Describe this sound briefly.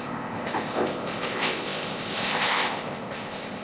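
Items being loaded into a stainless steel wire autoclave basket: scattered clinks and knocks of metal and glass, with a few longer noisy scrapes.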